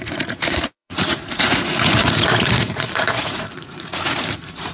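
Clear plastic bag crinkling while small hard plastic toy accessories click and clatter against each other as they are handled.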